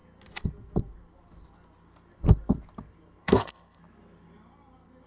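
Sneakers being set down and shifted on a hard surface: a handful of sharp knocks and taps, with a brief scuffing rustle about three and a half seconds in.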